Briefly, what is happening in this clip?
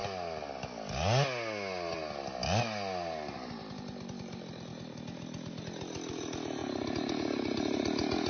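Large Husqvarna two-stroke chainsaw running at high revs in a tree-felling cut.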